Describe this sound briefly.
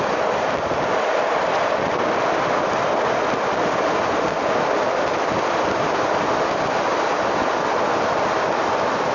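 Steady rushing wind noise on the camera microphone, mixed with the wash of surf.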